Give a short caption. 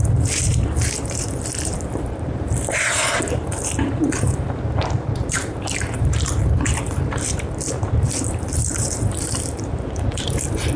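Close-miked eating of rice and fish curry by hand: wet chewing and a rapid run of small mouth clicks, with the squish of fingers mixing rice into the gravy, over a low steady hum.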